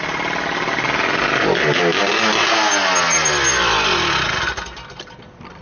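Two-stroke motorized bicycle engine with a Suzuki RM80 exhaust and carburetor, running as the bike rides up and passes close by: the pitch climbs to a loud peak about one and a half seconds in and then falls away. The sound drops off sharply near the end, followed by a few clicks.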